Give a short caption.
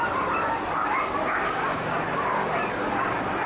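A harnessed sled dog team barking, yipping and whining all at once in a continuous overlapping din. This is the excited clamour of dogs held at a race start line, eager to run.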